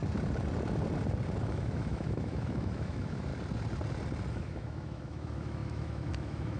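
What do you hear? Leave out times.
Motorcycle engine running steadily while riding along a road, heard from the rider's seat with a steady low rumble of road and wind noise.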